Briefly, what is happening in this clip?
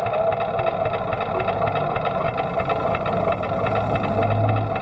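Quarter midget's small Honda single-cylinder engine running at a steady idle, heard close up from the car.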